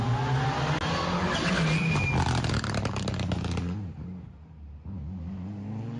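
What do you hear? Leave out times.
Stage rally cars driven hard past the fence, engines revving high and dropping through gear changes, the pitch climbing and falling over and over as each car goes by.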